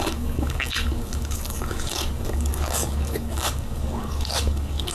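Close-miked chewing of raw julienned carrot with salmon sashimi: crisp crunches at irregular intervals, roughly one a second, over a steady low hum.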